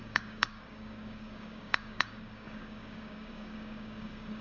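Hammer tapping a length of wire against a small bench anvil to straighten it: five sharp metallic taps, three in quick succession at the start and two more about two seconds in. A low steady hum runs underneath.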